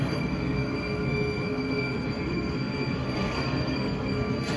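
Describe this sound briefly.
Small gang-tool CNC lathe running and turning a part.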